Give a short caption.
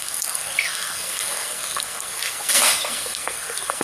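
Outdoor ambience of birds making short chirps over a steady high-pitched insect drone, with scattered sharp crackling clicks from the burning wood fire.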